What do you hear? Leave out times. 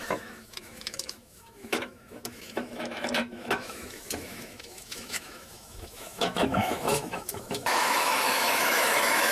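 Scattered clicks and metal knocks from pliers working on brass heating-distributor fittings.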